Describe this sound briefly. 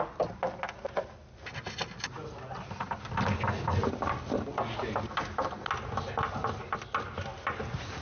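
A hand Phillips screwdriver driving screws through a steel runner carriage into the cabinet floor.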